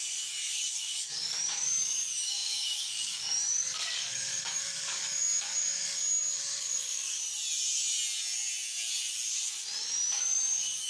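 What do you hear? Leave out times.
Angle grinder with a cut-off disc cutting square hollow steel tubing: a harsh grinding hiss over the motor's whine, which sags in pitch each time the disc bites into the steel and climbs back between cuts, several times over.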